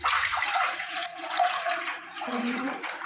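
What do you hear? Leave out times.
Water poured from a plastic jug into a nonstick cooking pot, splashing into the water already in the pot.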